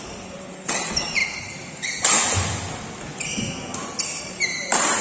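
Badminton doubles rally: several sharp racket strikes on the shuttlecock, a second or more apart and echoing in the hall, with short high shoe squeaks on the court mat between them.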